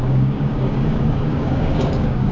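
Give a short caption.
Kubota M7060 tractor's diesel engine running steadily while it drives an 80-inch Pronovost snowblower. A few light clicks and brief rising and falling whines sit over the hum.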